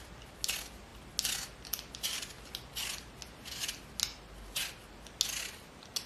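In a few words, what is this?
vegetable peeler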